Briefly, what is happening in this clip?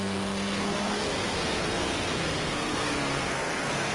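Steady wind rush over the microphone of a Super Cub airplane in flight, with the propeller's hum underneath.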